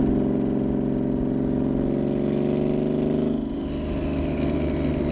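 Turbocharged Subaru EG33 flat-six in a WRX STI accelerating hard, its pitch climbing steadily for about three and a half seconds, heard from inside the cabin. It then lets off, and a high turbo whistle falls away as the engine settles to a lower, steady note.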